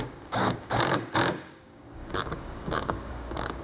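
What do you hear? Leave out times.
Repeated short bursts of a cordless power driver running in screws, mixed with sharp clicks and snaps of plastic push clips and wiring connectors being pressed into place as a car's rear bumper cover is refitted.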